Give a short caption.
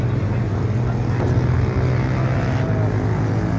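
A steady engine drone with a strong low hum that stays at the same pitch throughout, typical of race motorcycles running at a circuit.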